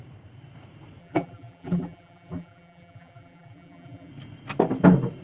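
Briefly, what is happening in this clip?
Scattered clicks and taps of small metal parts being handled as a generator carburetor's float bowl is fitted onto its body.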